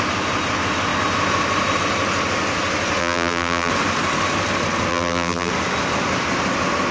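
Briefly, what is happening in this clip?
Ship's engine room machinery running: a loud, steady din of large marine diesel engines and auxiliary machinery, with a steady whine on top.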